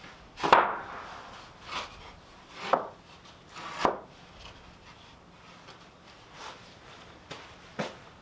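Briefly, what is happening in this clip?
Wooden boards being set down and stacked on one another: a string of separate wooden knocks and clatters.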